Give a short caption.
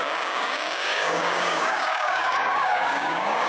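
Muscle cars drifting and doing donuts: the engine revs rise and fall over and over as the throttle is worked, under a continuous wavering squeal of spinning rear tyres.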